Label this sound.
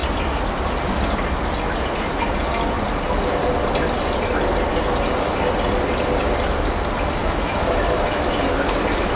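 running water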